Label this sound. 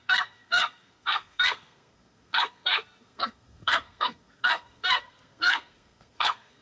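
dog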